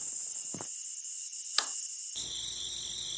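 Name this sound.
water pump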